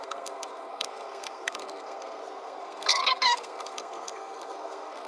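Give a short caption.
New rubber timing belt being worked by hand onto the pulleys of a Ford 2.0 TDCi diesel engine.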